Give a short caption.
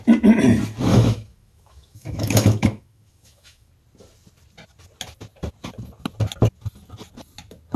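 Knocks, scrapes and clinks of a metal can of Bondo body filler being handled on a wooden workbench and its lid worked off.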